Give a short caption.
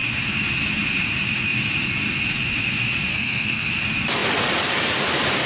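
Four turbofan engines of a B-1B Lancer bomber running on the ground with a steady high whine.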